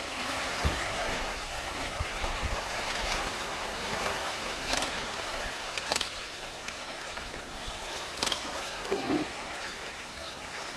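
African elephants splashing and sloshing water as they wrestle in a pond: a steady wash of moving water broken by a few sharper splashes.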